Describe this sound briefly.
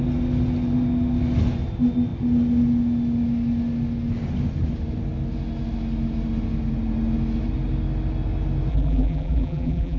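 Car driving along a road: steady engine and road rumble.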